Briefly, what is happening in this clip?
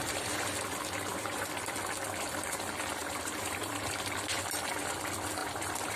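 Thick fish curry simmering in a pot: a soft, steady bubbling with a few faint pops.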